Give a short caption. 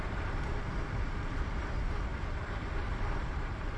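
Lyric Cycles Graffiti e-bike's electric motor whining as it rides at speed.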